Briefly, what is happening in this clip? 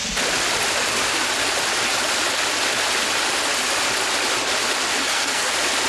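Small creek rushing and bubbling over rocks and stones in a shallow riffle.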